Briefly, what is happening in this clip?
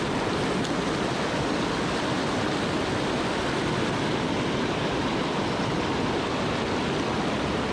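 Mountain stream running fast over rocks and small cascades: a steady rush of whitewater.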